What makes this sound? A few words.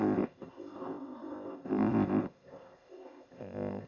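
jaguar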